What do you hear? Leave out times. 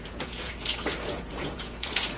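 Hot cooking liquid boiling in a pan around an upturned steel bowl, with irregular pops and sputters.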